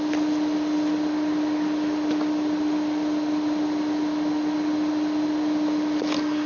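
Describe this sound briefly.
A steady hum at one pitch, with a few faint clicks and knocks.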